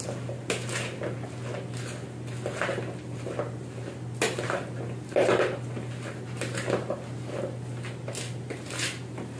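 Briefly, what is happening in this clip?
Spoon stirring and tossing salad in a plastic bowl: many light clicks and scrapes, with a few sharper knocks.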